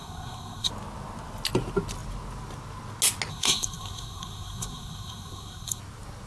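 Aluminium drink can opened by its pull tab: two sharp cracks close together about halfway through, the second the louder, after a few faint clicks.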